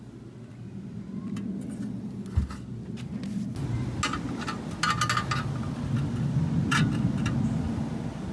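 Steel accelerator pedal bracket clinking and scraping against a painted steel panel as it is set in place by hand: a handful of short, sharp metallic clicks, a quick cluster of them about halfway through, over a low steady hum.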